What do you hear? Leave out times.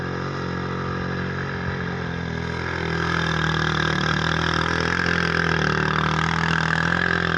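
Lucky Star SP250 quad's engine revving up and down as the quad rides over sand, its pitch rising and falling with the throttle. It grows louder over the stretch.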